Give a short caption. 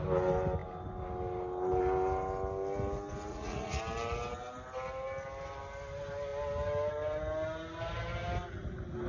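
Race car engines at full throttle, pitch climbing and dropping back with each gear change: first a McLaren F1 GTR's V12 accelerating out of a corner.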